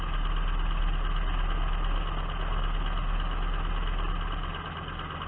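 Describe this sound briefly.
Biplane's piston engine running steadily while the aircraft taxis on the ground, heard from an onboard camera on the wing.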